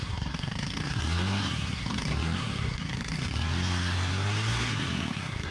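Motorcycle engine revving hard, its pitch rising and falling twice, as the bike tries to climb a dirt slope. The bike is stuck, hung up on a tree stump under its frame.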